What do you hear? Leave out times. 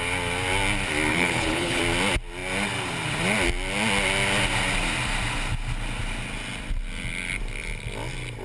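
Honda CRF150R's four-stroke single-cylinder engine revving hard and shifting through the gears, its pitch climbing again and again and dropping at each shift or when the throttle is rolled off. Heard up close from a helmet-mounted camera.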